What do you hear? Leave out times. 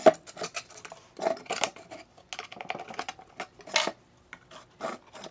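Sandpaper rubbed by hand over a rusty steel loudspeaker frame and magnet to clean off rust.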